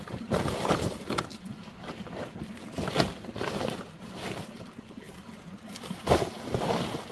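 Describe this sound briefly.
Plastic sacks and bags rustling and crinkling as they are handled, with scattered sharp knocks and clatters.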